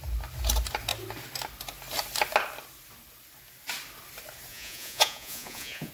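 Scattered light clicks and metallic taps of hand tools working on an engine. A low mechanical rumble stops about half a second in.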